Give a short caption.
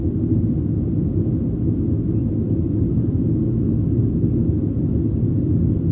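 Steady low rumble inside the cabin of a Boeing 737-700 climbing after takeoff, from its CFM56-7B turbofan engines running at climb power.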